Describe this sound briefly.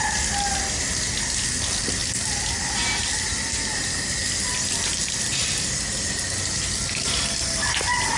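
Water from a wall tap running steadily and splashing over a rooster's feet as they are washed by hand.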